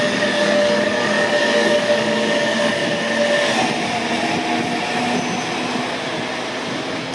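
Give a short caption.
Regional-Express train of double-deck coaches hauled by a DB class 146 (Bombardier TRAXX) electric locomotive rolling slowly past, with wheels rumbling on the rails and a steady hum and whine of several held tones.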